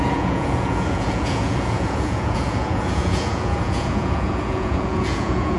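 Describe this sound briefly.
MTR M-Train heard from inside the car while running underground: a steady rumble of wheels on rail, with the whine of the traction motors drifting in pitch.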